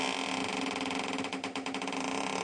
Creaking wooden door 03
Recorded in my bathroom, the wood door is pretty light. Opening.
with h5+sgh6
bright, close, creak, creaking, door, light, old, open, squeak, squeaking, squeaky, wood, wooden